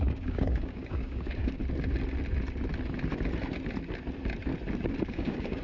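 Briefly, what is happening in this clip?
Intense Recluse full-suspension mountain bike riding fast down a rocky trail: tyres crunching over loose stones, with constant rattling and knocking from the bike over the bumps and wind rumbling on the action camera's microphone.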